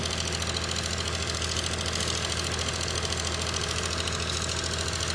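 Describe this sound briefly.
A heavy vehicle engine running steadily at an even pitch during the winching of a steam locomotive onto a low-loader trailer.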